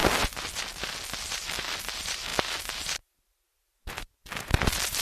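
Surface noise of a shellac 78 rpm record, not yet cleaned up: a steady hiss thick with crackles and clicks, with a loud pop just under half a second in. It cuts out abruptly for about a second past the middle, then comes back.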